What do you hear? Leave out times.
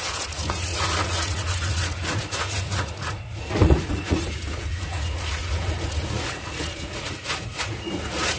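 Hand in a plastic bag mixing thin cake batter in a large metal bowl: the plastic crinkles and the wet batter squishes in an uneven, ongoing rustle.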